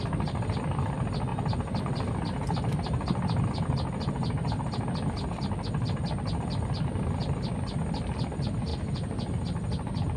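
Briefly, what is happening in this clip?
Insects chirping: a fast, even pulsing with a steady high-pitched tone over a low, steady rumble.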